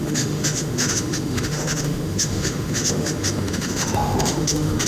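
Felt-tip marker writing on paper: a run of faint, short scratchy strokes as letters are drawn.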